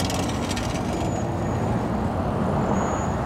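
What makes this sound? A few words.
e-bike hub motor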